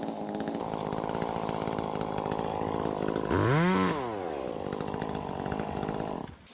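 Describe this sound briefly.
Chainsaw up in a tree, its engine revved in quick bursts.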